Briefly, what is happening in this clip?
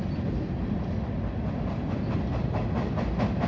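Freight cars of a long manifest train rolling past on the rails: a steady rumble of steel wheels with rapid clicking over the rail joints.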